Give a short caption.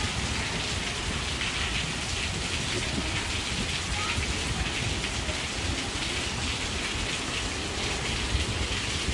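Rain falling steadily: a continuous, even hiss with a low rumble underneath.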